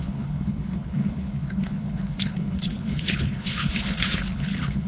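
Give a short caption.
Close-up chewing and biting of French fries and a cheeseburger, with small wet mouth clicks, over a steady low hum.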